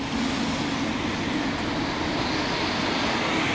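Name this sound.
car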